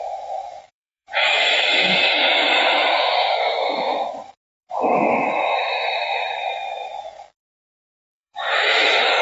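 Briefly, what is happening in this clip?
A woman's slow, deep breathing, paced to cat-cow spine movements.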